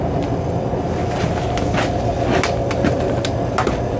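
Interior of an O-Train diesel passenger railcar running through a tunnel: a steady low rumble with a faint steady whine over it. A few sharp clicks and rattles come through from about one and a half seconds in, the loudest near the end.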